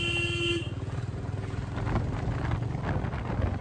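Motorcycle engine running on the move in road traffic, with a vehicle horn giving one short, steady-pitched honk near the start.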